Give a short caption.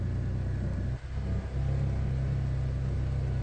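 Side-by-side utility vehicle's engine starting up and idling.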